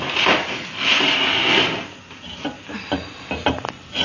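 Clay lid being set and shifted on a pitha mould over a gas stove: a knock, a scraping rub, then a few light clinks of clay on clay and metal.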